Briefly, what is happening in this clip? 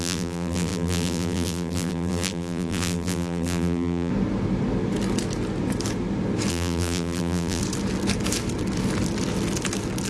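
Plastic onigiri wrapper film crinkling and crackling in the hands as rice balls are wrapped and pressed into their triangular packets, in irregular handling bursts, over a faint steady low hum.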